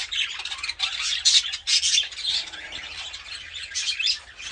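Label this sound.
budgie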